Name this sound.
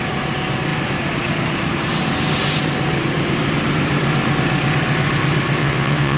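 diesel locomotive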